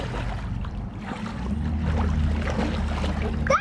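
Pool water splashing and sloshing as a child swims through it, with a child's voice breaking in near the end.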